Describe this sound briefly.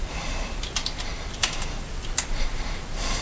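Slow, irregular keystrokes on a computer keyboard as a line of BASIC is typed in.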